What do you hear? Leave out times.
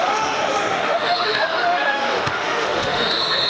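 Live court sound of a basketball game in a gym: a basketball bouncing on the hardwood floor with sharp knocks, under many voices talking and shouting around the court, echoing in the hall.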